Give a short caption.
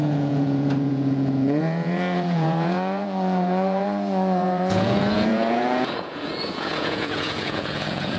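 Rally car engines revving hard in several passes cut one after another. The engine note climbs and drops with each gear change, with stretches of rushing tyre and gravel noise between.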